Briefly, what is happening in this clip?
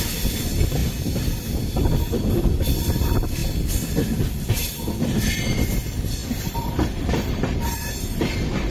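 Express train coaches running along the track, heard from an open coach doorway.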